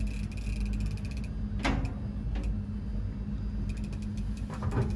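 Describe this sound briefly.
Boat engine running steadily at trolling speed, a low droning hum.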